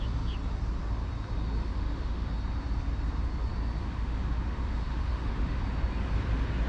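Steady outdoor city background noise: a constant low rumble with an even hiss over it, like distant traffic, with no single event standing out.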